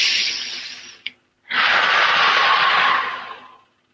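A man's deep breath in and then a long breath out, close to a headset microphone, with a small click between them.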